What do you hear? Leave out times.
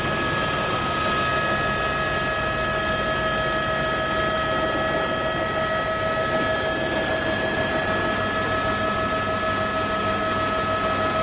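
Helicopter in flight heard from inside the cabin: a steady loud drone of engine and rotor, with several constant whining tones over it.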